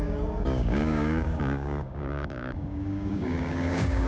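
Superbike engines revving hard on a race track, the pitch dropping and climbing again several times as the bikes shift gears, then holding steady near the end.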